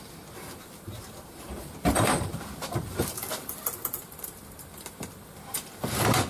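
Homemade sheet metal bender being levered up by its handles to fold a strip of 1.25 mm galvanized sheet steel: sharp metal clicks and knocks, a loud cluster about one and a half seconds in, lighter ticks after it, and another loud cluster near the end.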